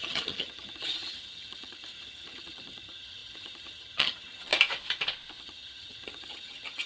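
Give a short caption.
Scattered plastic clicks and rattles as the hose and wand of a Hoover PurePower upright vacuum cleaner are handled, over a steady background hiss.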